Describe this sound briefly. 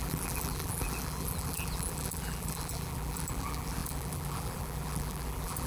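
Hoofbeats of a horse loping on sand arena footing.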